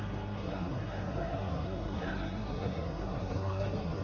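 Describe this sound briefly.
Pulling tractor's diesel engine running hard and steady.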